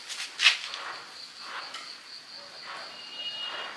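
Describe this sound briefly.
Crickets chirping in a steady high trill.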